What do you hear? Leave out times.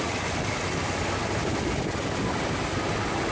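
A 2015 Nissan X-Trail's four-cylinder engine idling steadily, heard as an even mechanical hum.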